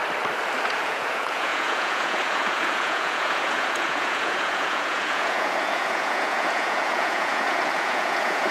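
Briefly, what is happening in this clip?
Shallow river water running over cobbles: a steady rush.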